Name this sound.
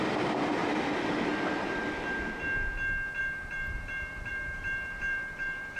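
train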